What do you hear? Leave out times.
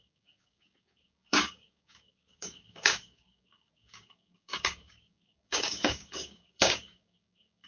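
Sharp clicks and taps of plastic speedometer-cluster parts being handled and pried apart by hand.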